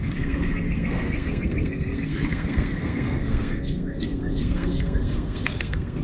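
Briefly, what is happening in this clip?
Small birds chirping and trilling, faint, over a steady low outdoor rumble.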